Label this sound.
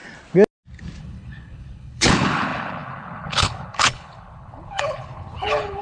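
shotgun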